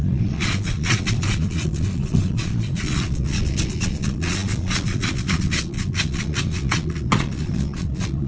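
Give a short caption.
Stiff-bristled paintbrush scrubbing quickly back and forth over a painted pumpkin cut-out, blending wet paint colours together.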